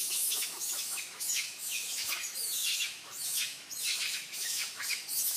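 Birds chirping and calling in a rapid series of high, downward-sweeping notes.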